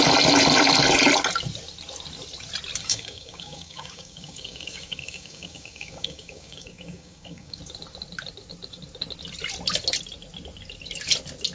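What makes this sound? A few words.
rice washing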